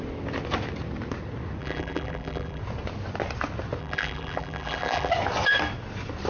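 Rolled glossy poster being handled and pulled at by hands, the coated paper and its wrap rustling and crinkling. It is faint at first, with scattered short crackles that grow louder in the second half.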